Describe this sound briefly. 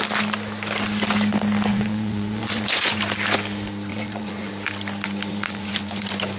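Irregular crackling and rustling of dry grass and twigs underfoot, with the clinking of a loose pocket-chainsaw chain being handled.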